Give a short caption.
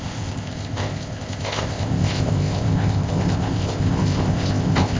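Wire shopping cart rolling over a concrete store floor, rattling with a few sharp clacks, over a steady low hum.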